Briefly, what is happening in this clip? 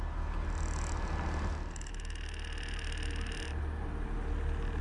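Autocar front-loader garbage truck engine running with a steady low rumble.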